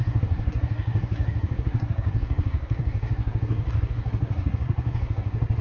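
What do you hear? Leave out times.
Suzuki GSX-R sport motorcycle engine running steadily at low revs, with an even pulsing exhaust beat and no revving.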